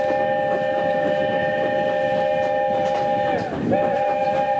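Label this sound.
steam whistle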